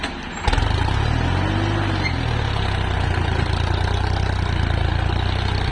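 Sonalika DI-50 tractor's diesel engine running, jumping suddenly louder about half a second in and then running steady, with a brief rise and fall in pitch soon after.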